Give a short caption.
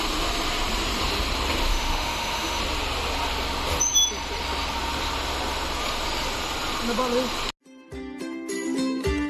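Small car driving slowly over a rough dirt track: the engine runs with a steady low rumble under the noise of tyres on earth and stones.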